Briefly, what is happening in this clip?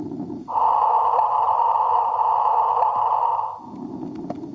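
Sonified recording of the first detected gravitational waves (GW150914, the merger of two black holes), played from a laptop over the hall's loudspeakers.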